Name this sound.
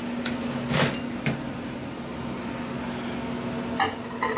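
plate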